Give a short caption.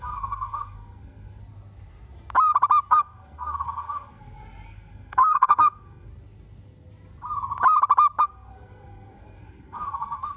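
Zebra dove (perkutut) singing.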